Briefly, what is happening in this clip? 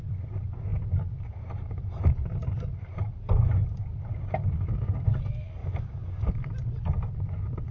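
Wind buffeting the microphone of a GoPro mounted on a Prindle 16 catamaran under sail: a steady low rumble that swells and eases with the gusts, with scattered sharp knocks from the boat.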